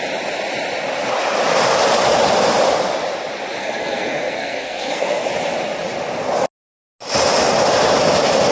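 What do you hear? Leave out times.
Small ocean waves breaking and washing up a sandy beach.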